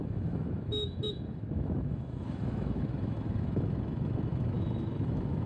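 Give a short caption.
Motorcycle engine and wind rush on the move.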